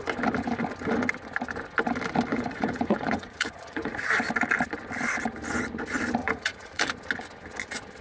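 Cordless DeWalt driver running screws into the pine slats of a planter box in a few short runs about halfway through, between sharp clicks and knocks of handling.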